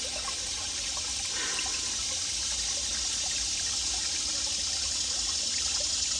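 Shallow creek trickling over rocks: a steady rush of running water.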